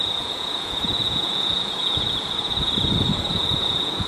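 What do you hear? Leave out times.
A steady, high-pitched insect trill, like crickets, runs without a break, with a few soft low rustles or bumps.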